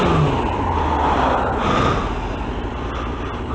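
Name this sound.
motorcycle engine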